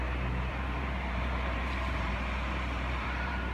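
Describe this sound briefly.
Steady low hum with an even hiss above it, unchanging throughout: room background noise with no speech.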